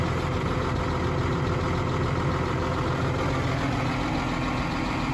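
New Holland T7.270 tractor's six-cylinder diesel engine running steadily, heard from inside the cab.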